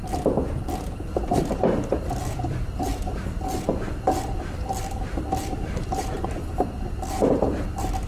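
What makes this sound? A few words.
ratchet wrench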